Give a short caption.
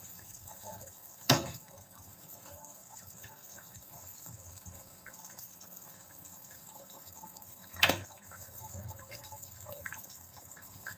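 Chicken and vegetable soup bubbling faintly in a saucepan, with a metal ladle knocking a few sharp times against the pot as it is stirred.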